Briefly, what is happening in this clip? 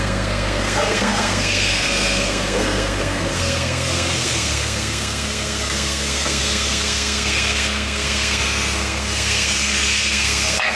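Combilift CB lift truck's engine running steadily.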